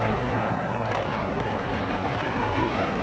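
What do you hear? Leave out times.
Motorcycle engine running while riding at road speed, with heavy wind noise buffeting the microphone. The engine note rises and falls through the bends.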